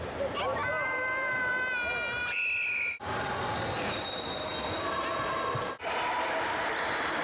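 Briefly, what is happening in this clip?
Live basketball game sound in a large gym.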